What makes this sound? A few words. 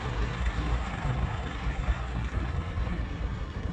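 background noise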